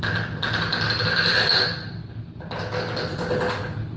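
Reaming out the base of a 3D-printed plastic rocket cartridge: two scraping bursts, one of nearly two seconds and a shorter one after a short pause. The reaming clears the elephant foot left at the base by printing, so the boost charge can pass through.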